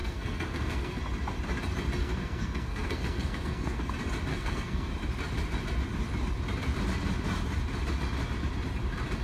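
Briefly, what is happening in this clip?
Coal hopper cars of a freight train rolling past: a steady rumble of steel wheels on the rails, with a clickety-clack as the wheels cross the rail joints.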